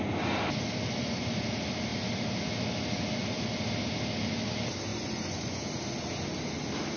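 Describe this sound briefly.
Steady drone of running industrial machinery: a continuous rushing noise with a faint hum, holding an even level.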